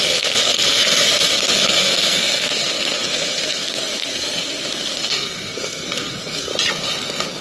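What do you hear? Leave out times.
A quick run of sharp taps.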